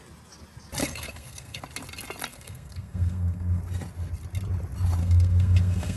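A metal spade scraping and dumping hot ash and embers onto an upturned metal pot, with scattered clinks and gritty scrapes. From about two and a half seconds in, a steady low rumble of unclear source is the loudest sound.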